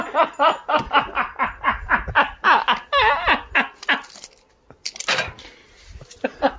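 A woman laughing hard in quick repeated bursts for about four seconds, then after a short break a few more breathy bursts of laughter.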